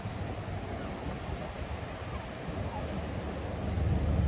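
Wind buffeting the microphone over a steady rush of water, the buffeting growing louder near the end.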